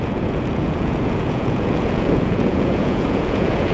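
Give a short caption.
Steady wind rushing over the camera microphone from the airflow of a tandem paraglider in flight.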